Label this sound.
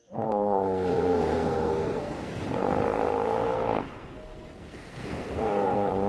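seal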